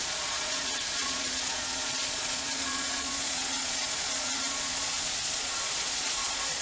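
Water from a fountain's row of frothy foam jets falling back and splashing into the basin, a steady rushing hiss.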